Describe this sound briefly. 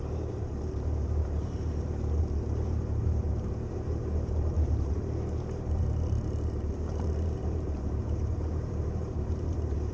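Steady, loud low rumble of wind and sea water around a jet ski at sea.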